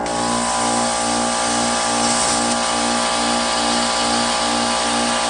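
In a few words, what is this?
plasma cutter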